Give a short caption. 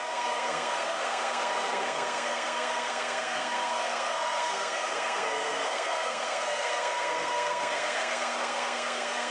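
Handheld hair dryer blowing steadily, a constant rushing air noise with a steady whine, dipping briefly a few times. A West Highland White Terrier puppy barks at it now and then.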